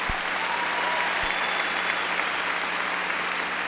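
A large audience applauding, a steady clapping that holds throughout.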